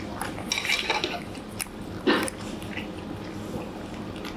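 Metal chopsticks clicking against plates and bowls during a meal, with chewing: a few scattered short clicks and clatters over a low steady background, the loudest a knock about two and a half seconds in.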